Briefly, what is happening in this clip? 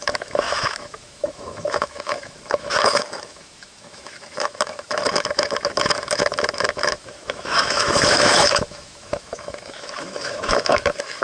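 Irregular bursts of crackling, pattering and scraping heard through an underwater camera as it moves through the water and weeds, with short quiet gaps between bursts.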